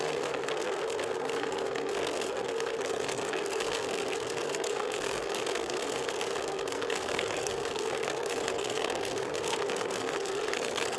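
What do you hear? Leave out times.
Steady wind and tyre road noise from a road bicycle riding fast on asphalt, picked up by a camera mounted on the bike, with a constant hum in it and no change in level.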